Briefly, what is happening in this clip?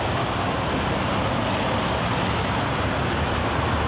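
Steady expressway traffic noise: cars, trucks and buses passing in both directions, a constant rush of tyres and engines with no single event standing out.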